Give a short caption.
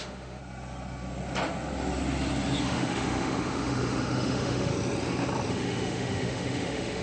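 Engines running steadily as a mud-bogged Toyota Hilux Vigo pickup is towed through deep mud by an excavator, a constant low drone.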